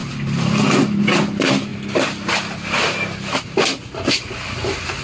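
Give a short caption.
A cardboard box and its plastic wrapping being handled, with irregular knocks, rustles and scrapes as a box cutter starts slicing the packing tape, over a low steady hum.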